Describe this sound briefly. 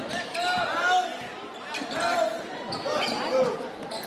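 Basketball game in a gym: a ball dribbling on the hardwood court, with players and spectators talking and calling out, echoing in the hall.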